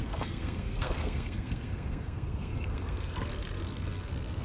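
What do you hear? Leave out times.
Spinning reel being worked as a hooked halibut is brought in on light line.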